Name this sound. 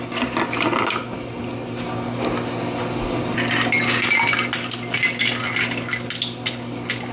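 spoon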